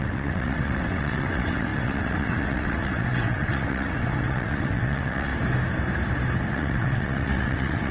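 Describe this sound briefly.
Bizon Z056 combine harvester running while harvesting grain: a steady diesel engine drone with a steady high whine over it, growing slowly louder as the machine comes closer.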